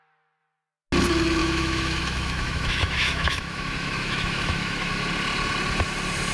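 Snowmobile running steadily under way, heard from the rider's seat, with rushing noise and a thin steady whine over a low engine rumble. The sound cuts in abruptly about a second in, after a moment of silence.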